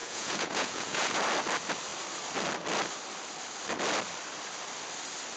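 Wooden roller coaster train running at speed through an underground tunnel: a loud rush of wind over the microphone with the train's rumble, gusting harder several times.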